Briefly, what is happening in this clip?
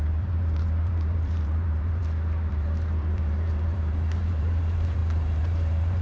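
Outdoor city ambience: a steady low rumble of distant road traffic, with a few faint clicks.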